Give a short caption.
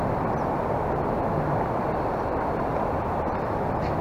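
Steady, even rushing of a shallow river's current.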